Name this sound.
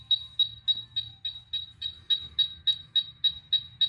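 wall scanner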